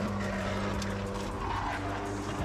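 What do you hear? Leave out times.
Engine of a construction machine running steadily with a low, even hum, over the rush of flowing river water.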